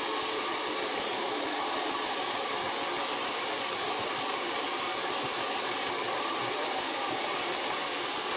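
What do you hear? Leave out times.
Rusk blow dryer fitted with a concentrator nozzle, running steadily with an even, unbroken rush of air.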